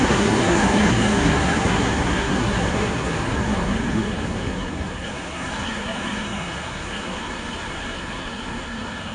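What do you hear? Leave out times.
Two-car Hunter railcar diesel multiple unit pulling into the platform.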